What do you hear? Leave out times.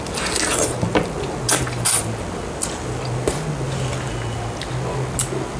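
Close-up eating sounds: a person chewing and crunching on a rohu fish head with rice and fish curry.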